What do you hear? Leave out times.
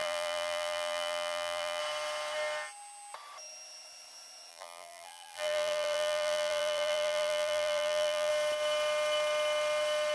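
End mill in a CNC-converted Precision Matthews PM-25MV milling machine cutting aluminium soft-jaw stock.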